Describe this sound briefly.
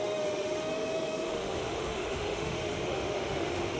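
Large crowd in a packed indoor basketball arena, thousands of fans making a steady, loud roar.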